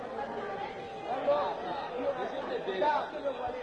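Indistinct chatter: several people talking over one another, with no instrument playing.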